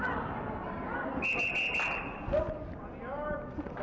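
Referee's whistle blown once, a steady shrill tone lasting about a second, stopping play for a foul. Voices are heard around it.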